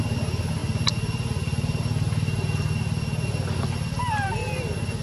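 Infant macaque giving a few short, high squeaks that fall in pitch, about four seconds in, over a steady low hum.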